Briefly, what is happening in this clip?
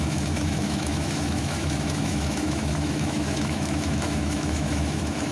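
Steady low hum of a kitchen appliance fan, unchanging throughout, over napa cabbage sizzling and steaming in a hot wok as a spatula stirs it.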